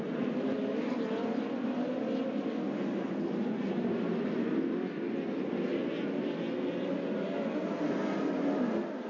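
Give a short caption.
A field of open-wheel dirt-track race cars racing around the oval, several engines overlapping with their pitch rising and falling as the cars go through the turns.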